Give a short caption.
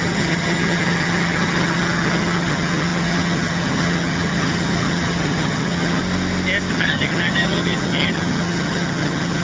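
A vehicle engine running steadily with a constant low hum.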